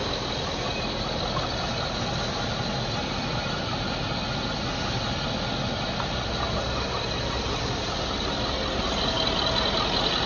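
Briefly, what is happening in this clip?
Audi Q7's 4.2-litre V8 TDI diesel engine idling steadily with its new oil cooler fitted.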